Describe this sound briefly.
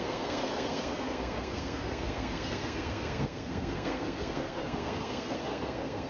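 Double-stack intermodal freight train passing at close range: a steady rumble and the clatter of well-car wheels over the rails.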